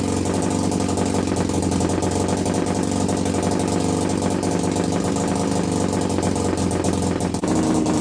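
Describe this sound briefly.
Homemade single-cylinder two-stroke opposed-piston model engine (22 mm bore, 24 mm stroke) running steadily on its own under power, with a rapid even beat.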